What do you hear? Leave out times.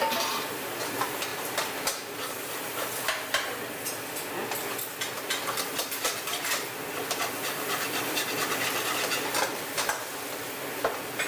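King crab legs sizzling in a hot skillet while being stirred and tossed with metal tongs and a spoon, with frequent sharp clicks and scrapes of metal on the pan over a steady sizzle.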